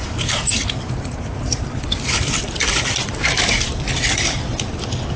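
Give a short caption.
Clam digging in shallow water over a shell-strewn bottom: scattered scrapes, crunches and clicks of shells being dug and handled, over a steady low rumble.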